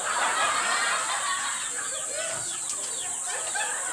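Chickens clucking and calling in many short rising-and-falling calls, over a steady high hiss, with a single sharp click near the middle.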